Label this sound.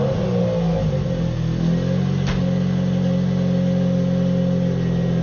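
car engine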